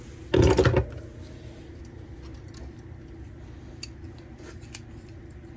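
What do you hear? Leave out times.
Small metal parts and hand tools handled at a workbench.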